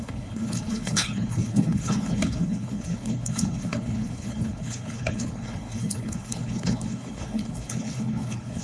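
Metal knitting needles clicking and tapping against each other in quick, irregular strokes as stitches are worked, over a steady low hum.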